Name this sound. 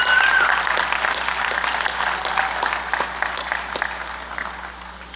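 applause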